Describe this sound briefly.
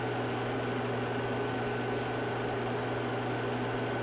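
A loud, unchanging mechanical drone: a steady low hum with a thin whine above it and a noisy hiss over everything.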